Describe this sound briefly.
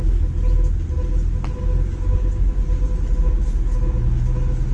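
Low rumble of street traffic.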